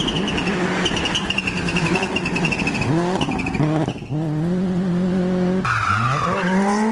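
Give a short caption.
Rally car engines revving hard one car after another, climbing through the gears and dropping in pitch at each shift and as each car passes, with tyres squealing.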